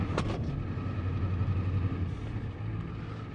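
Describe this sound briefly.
1993 Ford F-250's 7.3-litre IDI non-turbo diesel V8 running rough under load as the truck is put in gear and driven off, heard from inside the cab.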